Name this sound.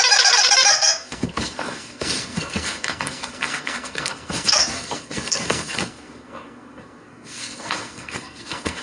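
dog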